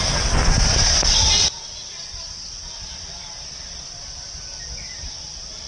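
Steady high-pitched drone of an insect chorus, over a low rumble of wind on the microphone. About a second in, the sound drops suddenly to a much fainter level, and the insect drone carries on quietly.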